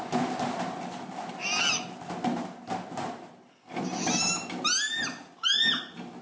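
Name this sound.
child voice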